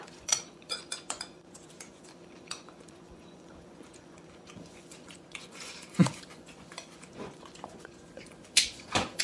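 Metal fork clinking and scraping against a ceramic bowl while eating, with a louder knock about six seconds in. Near the end a beer can is picked up and handled, giving several louder rattling bursts.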